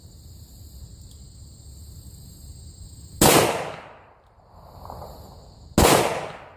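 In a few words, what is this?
revolver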